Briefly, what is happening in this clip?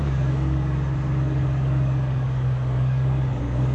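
Heavy-haul truck's diesel engine running steadily under load.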